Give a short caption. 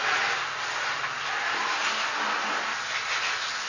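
Water spraying from a garden hose nozzle onto a car's wheel and wheel well, a steady hiss.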